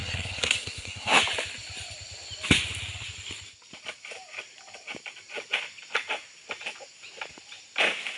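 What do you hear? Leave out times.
Sharp cracks and leafy rustling as a long-handled pole sickle cuts oil palm fronds high in the crown and they come down.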